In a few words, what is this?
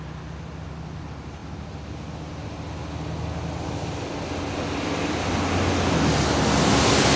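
bus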